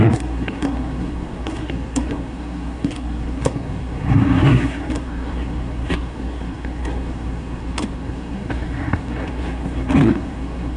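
Handling noise from a small metal model railway truck being moved and turned on a wooden workbench: faint clicks and light knocks, with a louder knock right at the start, a duller bump about four and a half seconds in and another knock near the end.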